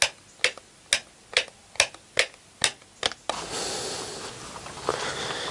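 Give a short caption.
A wall light switch being flicked on and off.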